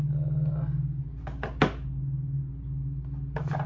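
Metal hand tools clinking as a tool is matched to an engine-mount bolt: a few sharp clicks about halfway through, the loudest among them, and another short clatter near the end, over a steady low hum.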